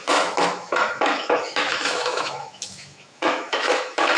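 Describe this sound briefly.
Close-miked chewing and wet mouth sounds of a person eating rice and barbecue chicken, in three bouts of quick clicks and smacks with short quieter gaps between. A spoon taps and scrapes the plate now and then.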